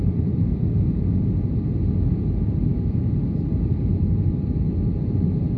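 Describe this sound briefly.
Steady cabin roar of an Airbus A320-200 on descent, heard from a window seat by the wing: engine and airflow noise.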